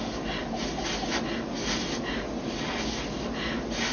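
A woman blowing soft, repeated puffs of breath onto a strip of false eyelashes, to make the lash glue set faster.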